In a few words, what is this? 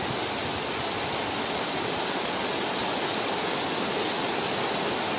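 rain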